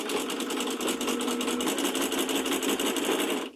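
Home sewing machine stitching a narrow zigzag at a steady, rapid pace, filling in a free-motion monogram; it stops about three and a half seconds in.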